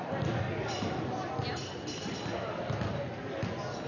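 Basketballs bouncing on a hardwood gym floor, faint irregular thumps, with voices chattering in the background.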